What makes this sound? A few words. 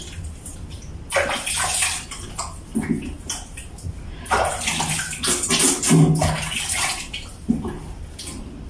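splashing water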